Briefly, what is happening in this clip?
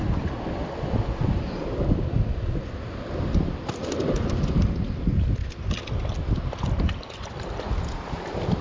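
Wind buffeting the microphone in gusts, with surf washing over shoreline rocks behind it.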